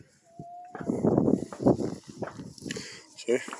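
Loose, gravelly dirt being scraped and brushed aside by hand, a gritty rasp lasting about a second and a half, then a few smaller scuffs. A short spoken "Okay" near the end.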